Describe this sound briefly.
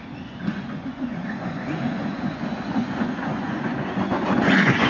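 Electric Traxxas X-Maxx 8S RC monster trucks racing, brushless motors whining and tires churning through snow and dirt, growing louder as they come closer.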